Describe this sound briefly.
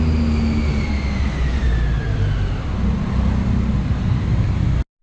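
Street traffic: cars drive close by with a steady engine hum, and one passing vehicle's pitch falls as it goes past.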